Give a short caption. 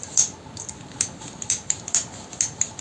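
Small metallic clicks and scratches of a Torx bit driver working the screws of a folding knife.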